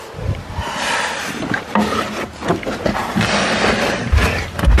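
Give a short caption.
Scraping and scuffing of someone crawling over dirt and loose stones in a crawlspace, with irregular knocks and clatters throughout.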